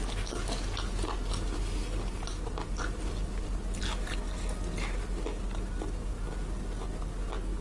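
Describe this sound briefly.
Close-miked chewing of a mouthful of rice and sambal-cooked chicken gizzard and heart eaten by hand, with irregular wet mouth clicks and smacks.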